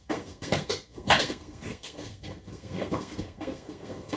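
Cardboard box being torn open by hand: a string of irregular scratchy rips and scrapes, some sharper than others.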